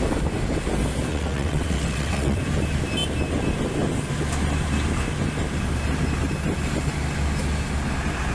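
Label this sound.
diesel engine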